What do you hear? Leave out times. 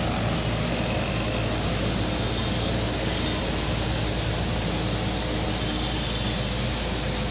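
Skid steer loader's engine running steadily close by, a loud, even hum with a constant hiss over it.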